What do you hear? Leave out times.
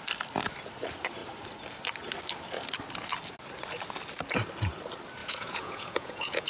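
Crunching, crackling and scraping as hands tear charred skin and meat from a fire-roasted beef head, a run of sharp clicks and crunches.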